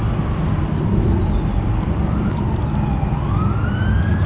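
Emergency vehicle siren wailing, its pitch sinking slowly and then climbing again about three seconds in, over a steady low traffic rumble.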